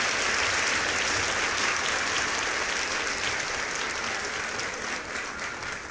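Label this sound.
applause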